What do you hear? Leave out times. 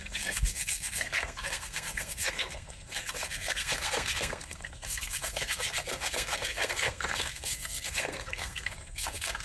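Stiff plastic scrub brush scrubbing a raw crab's shell in a basin of water.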